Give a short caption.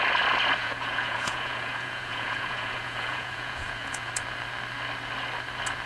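Sony ICF-2001 shortwave receiver hissing with static and irregular crackling bursts over a steady low hum, the funny sounds of an intermittent fault.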